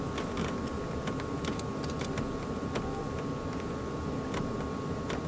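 Light, irregular clicks and taps of small metal hardware being fitted by hand at a battery cable terminal and fuse holder, over a faint steady hum.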